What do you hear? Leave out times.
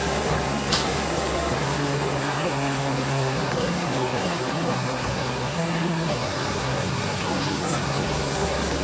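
Heavy diesel earthmoving machinery, chiefly a long-reach excavator, running steadily as it digs and loads, its engine note shifting a little now and then.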